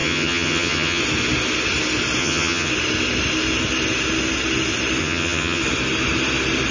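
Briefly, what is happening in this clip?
Steady roar of a glassblowing bench torch flame, with a steady hum underneath.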